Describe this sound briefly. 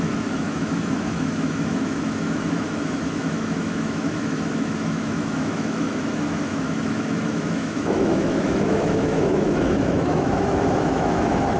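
A CNC pipe plasma cutting machine running, with a steel pipe turning on its roller supports.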